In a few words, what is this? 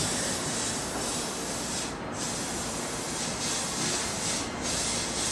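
train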